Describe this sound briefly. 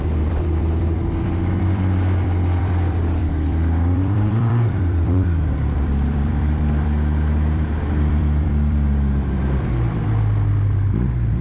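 Arctic Cat 1100 Turbo snowmobile's turbocharged four-stroke engine heard from the rider's seat, running under throttle on the trail.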